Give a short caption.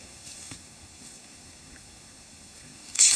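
Hands handling a plastic slime container.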